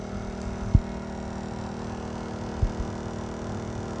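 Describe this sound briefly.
Predator 2000-watt inverter generator running steadily with eco mode off under about a 1500-watt heat-gun load.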